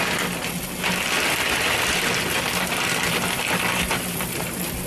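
A plastic bag of frozen hash browns crinkling and rustling as it is handled and opened, with irregular small clicks.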